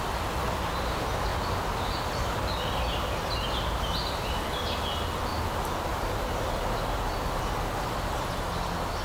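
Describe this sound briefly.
Outdoor ambience: a steady wash of distant background noise, with small birds chirping in three short bouts.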